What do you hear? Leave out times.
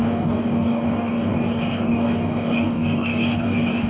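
Scania DC9 five-cylinder diesel of a city bus pulling steadily under load uphill, heard from inside the bus.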